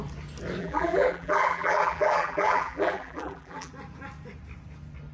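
A dog barking in a quick run of about seven barks, roughly three a second, that stops after a couple of seconds.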